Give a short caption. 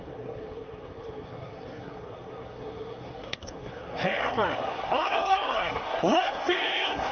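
Low ballpark crowd murmur.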